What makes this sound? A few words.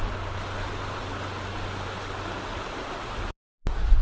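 creek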